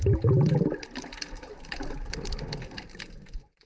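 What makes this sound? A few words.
water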